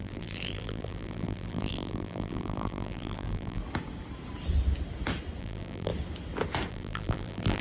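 Kitten purring faintly while being petted, with a few sharp clicks and rustles as it climbs over cloth trousers; the loudest click comes near the end.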